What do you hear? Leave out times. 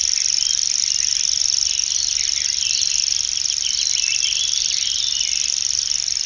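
Common grasshopper warbler singing its whirring reel: one high, unbroken trill held steadily for the whole stretch.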